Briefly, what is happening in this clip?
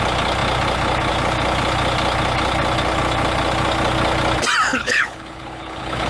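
A 1991 Freightliner FLD dump truck's Detroit Diesel Series 60 six-cylinder turbo diesel idling steadily while the dump bed is lowered.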